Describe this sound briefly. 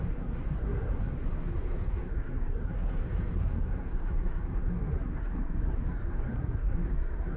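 A car being driven at a steady pace: an even, low rumble of engine and tyre noise with no sudden events.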